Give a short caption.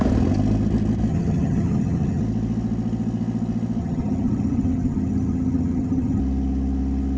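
Rotax 914 turbocharged flat-four aircraft engine cranking on the starter with the ignition held off.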